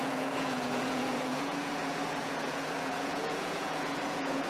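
Steady machine hum with a droning tone that shifts up slightly about one and a half seconds in.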